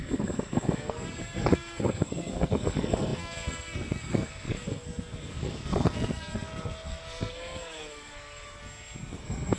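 Electric motor and propeller of a Cheburator foam RC plane whining overhead, rising in pitch about a second in, holding steady, then sliding down and fading near the end. Wind gusts buffet the microphone throughout.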